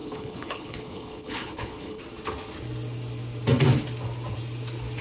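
Sliced garlic in hot oil in a nonstick pan, sizzling faintly, with a few light clinks of a glass bowl and utensil against the pan. A short, louder sound comes about three and a half seconds in.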